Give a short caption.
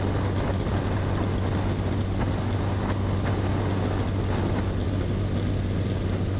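Motorcycle engine running at a steady cruise, with wind and road noise rushing past.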